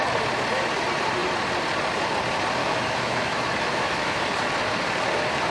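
A parked fire engine's diesel engine idling steadily, with a constant low hum.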